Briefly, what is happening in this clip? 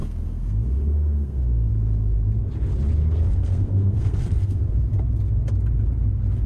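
Cabin noise of a 1987 Nissan Pulsar being driven: a loud, low rumble of engine and road.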